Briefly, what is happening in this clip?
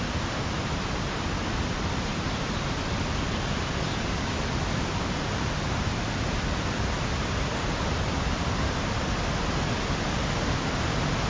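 Waterfall: a steady rush of falling water, growing gradually louder.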